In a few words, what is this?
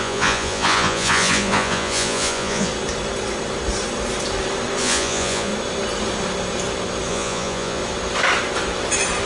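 knocks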